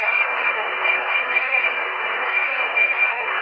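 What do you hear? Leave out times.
Morse code (CW) telemetry beacon from the Jugnu cubesat heard through a radio receiver: a single high tone keyed on and off in dots and dashes over steady receiver hiss.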